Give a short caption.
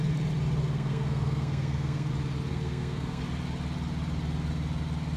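An engine idling steadily: an even, unchanging low hum.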